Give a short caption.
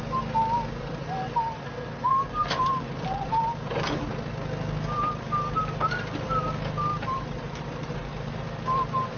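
A whistled tune of short chirping notes, repeated in phrases, over a steady low engine-like hum, with a few sharp clicks.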